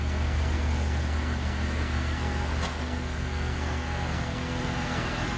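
Small motorcycle engine idling steadily, a low, even hum. There is a faint click about two and a half seconds in.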